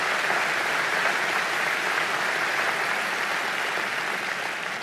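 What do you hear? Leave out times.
Large audience applauding steadily.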